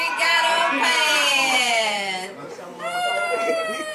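A woman laughing and squealing in high-pitched cries that fall in pitch, with one long falling cry near the end.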